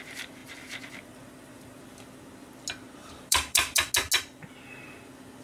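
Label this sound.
grater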